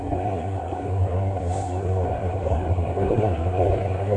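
C11 207 steam tank locomotive and its train running toward the station, a steady rumble with a low hum that grows slightly louder as it approaches.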